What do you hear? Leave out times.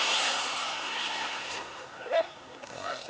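Zip line trolley pulleys running along the steel cable.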